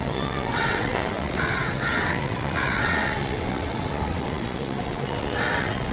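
A crow cawing: a run of short harsh caws, about five in quick succession, then two more a few seconds later.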